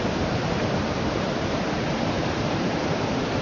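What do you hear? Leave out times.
Rushing white water of a rocky mountain stream cascading over boulders.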